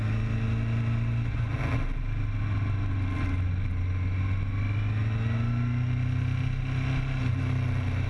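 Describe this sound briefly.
Inline-four sport motorcycle engine running at speed through a series of curves, its note rising and falling with the throttle.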